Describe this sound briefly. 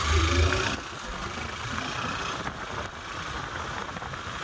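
Wind rushing over the microphone of a moving motorcycle.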